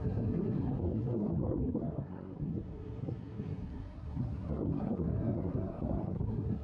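GT22 diesel-electric locomotive pulling away at full power, its engine a low, uneven rumble mixed with wind buffeting the microphone.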